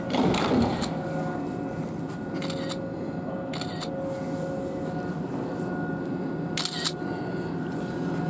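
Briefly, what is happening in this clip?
South Western Railway Class 450 electric multiple unit standing at the platform, its onboard equipment giving a steady hum with several held tones.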